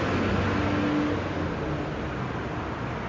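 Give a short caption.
Street traffic: cars driving past on a suburban road.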